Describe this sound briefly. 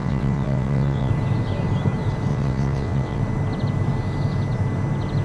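Outdoor ambience: a steady low hum with faint, scattered bird chirps.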